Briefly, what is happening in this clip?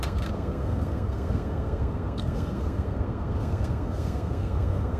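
Steady low rumble and hiss of a car cabin with the engine running while stationary, with a few faint clicks and taps from eating.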